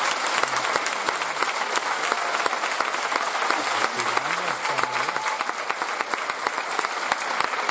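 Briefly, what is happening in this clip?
Audience applauding, a dense, steady clapping that keeps going without a break, with a few voices calling out over it.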